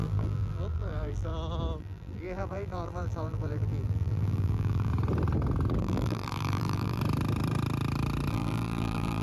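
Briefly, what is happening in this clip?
Royal Enfield Bullet 350's single-cylinder engine running loud through an aftermarket Mini Punjab silencer while the bike is ridden.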